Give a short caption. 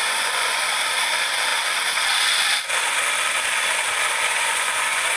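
Large band sawmill running and sawing a teak log: a steady high-pitched mechanical noise, broken off abruptly a few times.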